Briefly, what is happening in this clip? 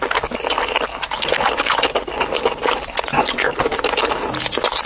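Close-miked eating of whole boiled eggs in masala sauce: soft wet biting and chewing with many quick sticky mouth clicks and smacks, going on without a break.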